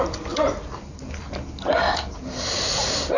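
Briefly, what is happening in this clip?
Close-miked eating sounds: chewing and wet mouth smacks in short, irregular bursts.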